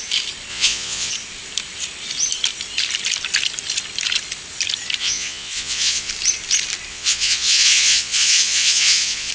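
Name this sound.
plastic wrapper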